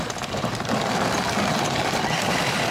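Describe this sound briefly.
Children's battery-powered ride-on toy quad running over dirt bumps.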